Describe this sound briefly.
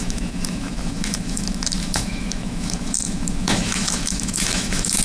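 Handling noise of a leather watch strap being worked loose through its buckle on the box's cushion: scattered small clicks and rustles.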